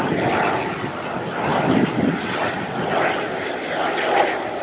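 Piston engine and propeller of a vintage biplane in flight overhead, running steadily.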